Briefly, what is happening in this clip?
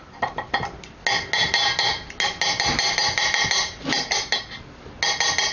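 Steel parts and pliers clinking and tapping on a metal surface plate as a shaft is shrink-fitted into a heated steel block: a few scattered taps.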